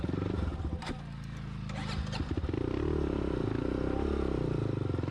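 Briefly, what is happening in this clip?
Honda TRX400EX quad's single-cylinder four-stroke engine under way, revving up and down over and over as the throttle is worked.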